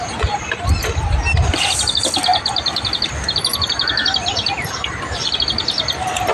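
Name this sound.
bird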